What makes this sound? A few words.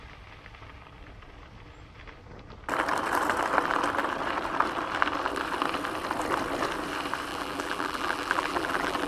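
bicycle tyres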